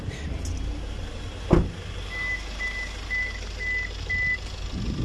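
A 2021 Maruti Suzuki Ertiga's 1.5-litre four-cylinder diesel engine idling steadily. About one and a half seconds in, a car door shuts with a single thump, followed by five short high beeps at about two a second.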